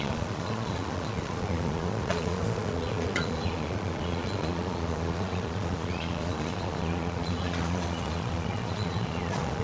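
Steady outdoor background noise with a few faint, short bird chirps that drop in pitch, and two sharp clicks about a second apart a couple of seconds in.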